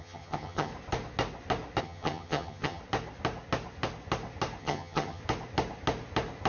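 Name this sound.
power hammer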